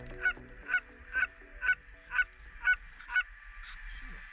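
Canada goose honking: a steady series of short, pitched honks, about two a second, that stops about three and a half seconds in.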